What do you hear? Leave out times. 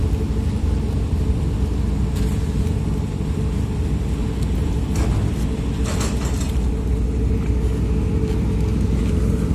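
Ferry engines rumbling steadily, a low drone with a constant hum over it.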